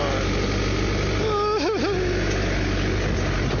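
Backhoe loader's diesel engine running steadily as the machine works at filling in an excavation.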